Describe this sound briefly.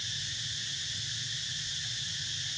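Steady, high-pitched insect chorus droning without a break.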